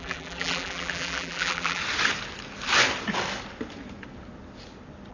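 Paper wrapping rustling and crinkling as a package is unwrapped, in several uneven swells, loudest about two and a half seconds in, then dying down about three and a half seconds in.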